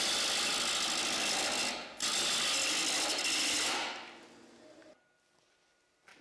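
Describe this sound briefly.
Roughing gouge cutting a square-edged wood blank spinning on a wood lathe, turning it round, in loud passes over the lathe motor's hum.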